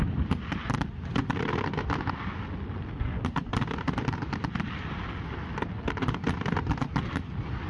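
Aerial fireworks display going off in a dense, continuous barrage of booms and crackling bangs, with the sharp reports coming thickest about three and a half seconds in.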